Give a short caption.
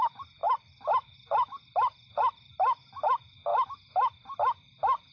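White-breasted waterhen calling.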